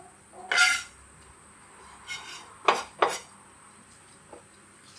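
Kitchen knife scraping minced garlic across a wooden chopping board, once about a second in and again more briefly, then two sharp knocks about a third of a second apart.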